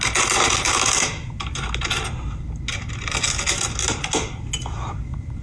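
Metal jewelry chains and watches clinking and rattling as they are handled: a dense run of rapid clicks for about the first second, then scattered clicks.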